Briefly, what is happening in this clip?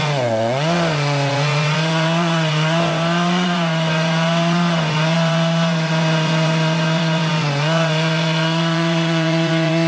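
Echo CS-590 Timber Wolf two-stroke chainsaw running at full throttle while cutting through a log, its pitch sagging a little under load.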